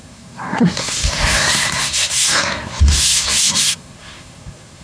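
Rustling and rubbing of something being handled close to the microphone, running for about three seconds and turning sharper and hissier near the end before stopping about four seconds in.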